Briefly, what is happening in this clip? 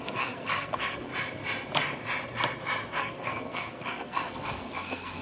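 Battery-powered 16mm-scale model goods train pulling away along garden railway track.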